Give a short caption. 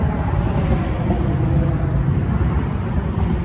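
Steady road traffic noise: a continuous low rumble and hiss of passing vehicles.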